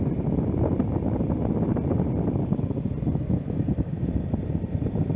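Steady low rumbling noise inside a stationary car, the sound of a running vehicle and air movement on the microphone, with no distinct events.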